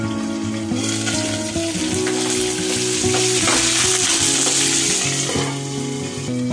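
Mustard seeds, curry leaves and asafoetida sizzling and crackling in hot oil in a covered pan. The sizzle turns loud and bright a little over half a second in, once the lid is off, and dulls again near the end as the lid goes back on.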